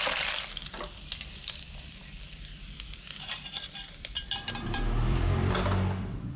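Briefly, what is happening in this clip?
Stone pestle crushing and grinding chilies and tomato into sambal in a stone mortar: a run of short, irregular scraping knocks, stone on stone.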